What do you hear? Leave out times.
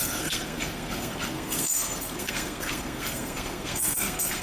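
A pet dog whimpering now and then, with forks clicking and scraping on plates.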